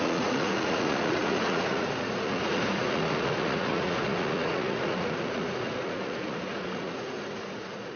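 Old Chevrolet pickup fitted with a 12-volt-driven propeller (a repurposed wind-turbine rotor) driving away. It gives a steady droning hum under a loud rushing whirr, fading gradually as it goes.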